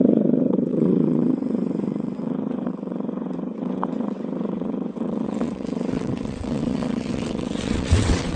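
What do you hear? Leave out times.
A steady low mechanical drone made of several held tones, like a running engine.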